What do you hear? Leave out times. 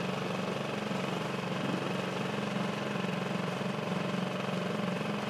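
Small outboard motor pushing an inflatable boat along, running steadily.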